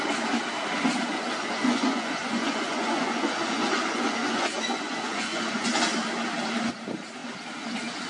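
Express train with a WAP-7 electric locomotive and LHB coaches rolling past: steel wheels running on the rails with clickety-clack over the joints, under a steady low hum, easing a little about six and a half seconds in as the coaches go by.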